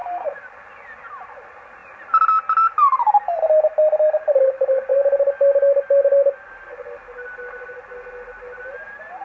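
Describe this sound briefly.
Homebuilt superheterodyne receiver being tuned slowly across the 80-metre amateur band over a band of receiver hiss.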